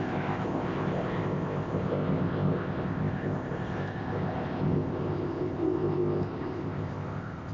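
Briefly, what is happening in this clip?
A Hankyu electric train runs past over the level crossing and moves away. Its rumble slowly fades.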